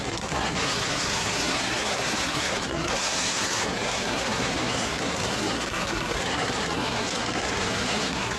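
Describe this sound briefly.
Heavy wind noise buffeting the microphone of a moving motorcycle, with the motorcycle's engine running underneath.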